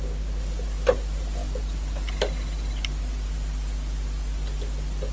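A screwdriver working on the back of a transistor radio: a few scattered light clicks and taps, the loudest about a second in, over a steady low hum.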